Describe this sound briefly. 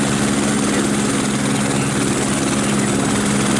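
Light helicopter running on the ground, with steady low rotor and engine tones and a thin high whine.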